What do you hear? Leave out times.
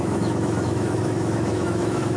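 Diesel truck engine sound running steadily at an even, low pace: the simulated engine sound of a radio-controlled model Fuso dump truck.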